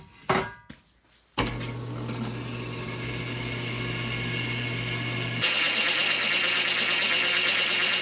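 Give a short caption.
A few knocks and clacks.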